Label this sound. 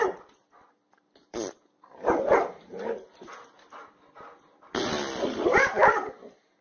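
dog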